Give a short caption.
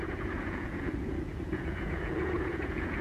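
Aircraft engine running steadily: a continuous, muffled drone that neither rises nor falls.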